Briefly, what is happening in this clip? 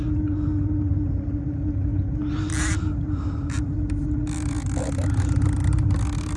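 Boat motor running with a steady hum over a low rumble, with a few short hissy bursts.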